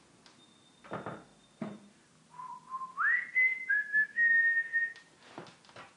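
A man whistling a short phrase of a few notes: a low held note that slides up, then two higher notes, the last one held. A few light knocks come before and after it.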